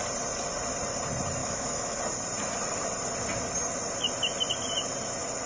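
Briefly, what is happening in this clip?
Steady hiss with a low rumble, the even running noise of a standing diesel-electric locomotive.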